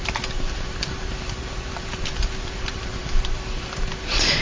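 Computer keyboard being typed on: a scattered series of light key clicks.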